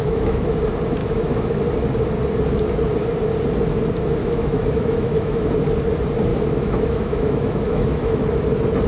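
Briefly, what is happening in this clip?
Steady running noise heard from inside a Pendolino tilting train at speed: a low rumble of wheels on the track under a constant mid-pitched hum.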